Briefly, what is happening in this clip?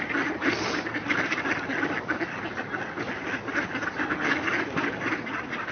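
A close group of ducks, mallards among them, quacking and chattering without a break, a dense jumble of short overlapping calls.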